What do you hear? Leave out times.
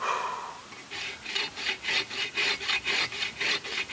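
Agawa folding bow saw with its all-purpose blade cutting dry ironwood (hophornbeam) in rapid, even push-and-pull strokes.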